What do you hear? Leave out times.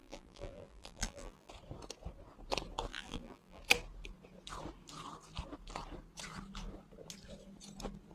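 Close-up chewing of soft, fluffy shaved ice: a continuous run of soft, irregular crunches, with a few louder snaps.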